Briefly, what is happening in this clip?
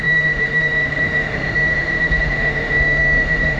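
Experimental noise soundtrack.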